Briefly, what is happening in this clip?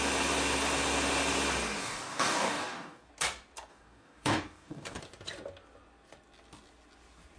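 Ninja countertop blender blending a smoothie.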